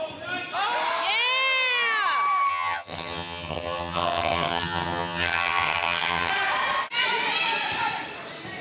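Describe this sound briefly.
Live sound of an indoor volleyball rally in a gym.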